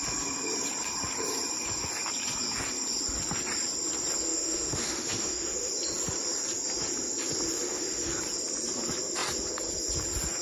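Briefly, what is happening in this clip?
Rainforest insects calling steadily in several high, unbroken tones, with soft footsteps and a few sharp clicks.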